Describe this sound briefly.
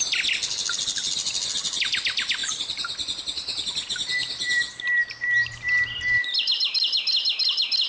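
Common nightingale singing.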